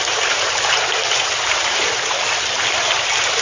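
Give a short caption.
Steady, unbroken rush of flowing water, like a running stream.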